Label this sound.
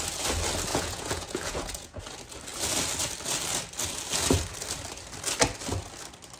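packaging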